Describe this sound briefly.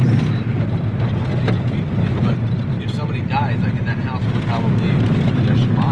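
A vehicle driving at steady speed, heard from inside the cabin: a continuous low engine and road rumble, with faint voices in the car.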